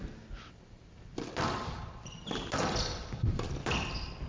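Squash rally: the ball cracking off rackets and the court walls in a series of sharp hits, starting about one and a half seconds in, with short high squeaks between them.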